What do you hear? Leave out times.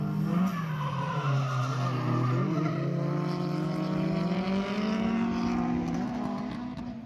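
Drift cars sliding through a hairpin, tyres squealing. Several engines are heard at once, revving up and down in pitch again and again.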